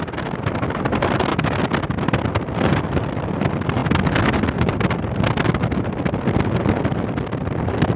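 Strong wind buffeting the microphone: a loud, continuous, rumbling rush of noise that swells and eases.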